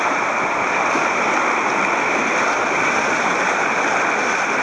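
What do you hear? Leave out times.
Choppy sea water rushing and splashing against a kayak's bow, with surf breaking on rocks, heard through a camcorder's waterproof housing.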